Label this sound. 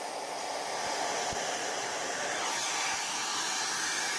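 hair dryer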